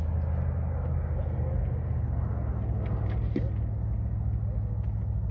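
A steady low engine-like rumble runs on throughout, with one brief sharp click about three and a half seconds in.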